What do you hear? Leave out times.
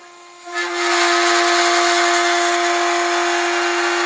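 CNC wood lathe turning a wooden stair baluster: a steady motor whine with the hiss of the cutter shaving the spinning blank.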